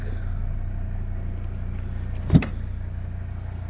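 A steady low hum with a single sharp knock about two and a half seconds in.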